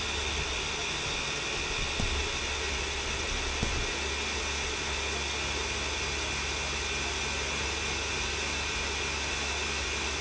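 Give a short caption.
Electric mixer running steadily, its beaters whipping cream toward soft peaks.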